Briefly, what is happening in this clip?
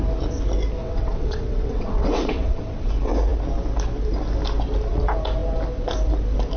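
Close-up mouth sounds of a man eating paratha dipped in egg tadka by hand: chewing and smacking, with scattered sharp clicks, over a low steady hum.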